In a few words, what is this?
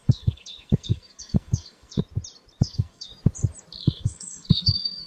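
birds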